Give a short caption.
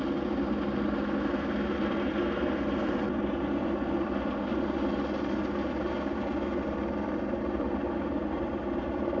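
Police helicopter flying overhead, its rotor and engine making a steady, continuous drone.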